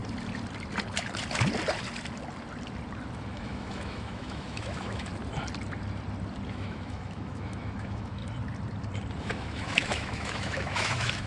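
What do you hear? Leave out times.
A hooked trout thrashing and splashing at the surface in shallow water as it is drawn to a landing net.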